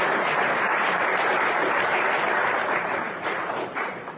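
Audience applauding, thinning out and dying away over the last second or so.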